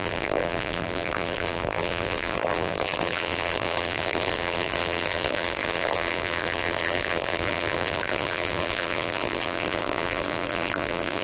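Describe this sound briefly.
Fish sizzling as it fries in a pan of oil, with sharp clicks of metal tongs as pieces are turned and lifted out.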